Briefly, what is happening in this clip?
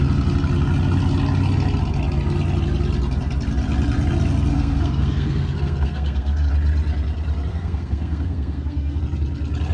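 1965 Ford F600 fire truck's engine running, its speed and loudness rising and falling as it is revved and eased off.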